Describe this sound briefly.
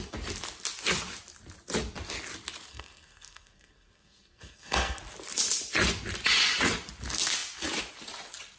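Hands squeezing and kneading a large lump of glossy slime: irregular sticky crackling and clicking.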